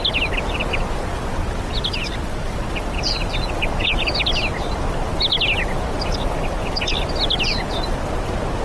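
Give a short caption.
Small songbirds calling and singing all through, in quick phrases of short high chirps and falling notes, over a steady low background rumble.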